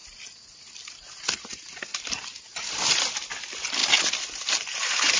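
Dry forest leaf litter rustling and crackling, with a few faint clicks at first, then much louder, dense crunching from about two and a half seconds in as the leaves are moved through and brushed aside.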